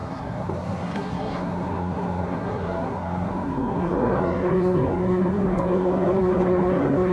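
A steady engine hum at an even, low pitch that grows louder about halfway through.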